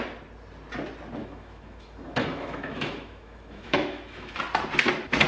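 Hard plastic clacks and knocks as a new plastic truck grill is handled and pressed into the front end, its mounting clips knocking into place. The knocks are irregular and come thicker and louder near the end.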